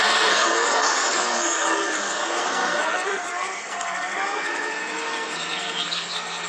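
A small van's engine revving and running, its pitch rising and falling, with birds chirping.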